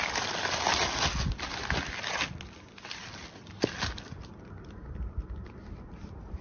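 Bubble-wrap and plastic packaging rustling and crinkling as a small boxed product is pulled out of it. The crinkling dies down about two seconds in, leaving a few soft taps and scrapes from handling the cardboard box.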